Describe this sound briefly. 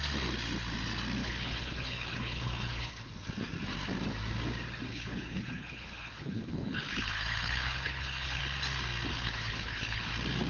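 Kubota tractor's diesel engine running steadily under load as its front blade pushes loose soil, the engine note rising and falling slightly a few times.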